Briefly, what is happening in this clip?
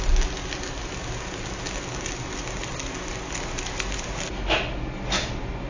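Fried rice sizzling in a pan as it is stirred and turned with a metal spoon, a steady frying hiss with a few sharper scrapes and clinks of the spoon against the pan.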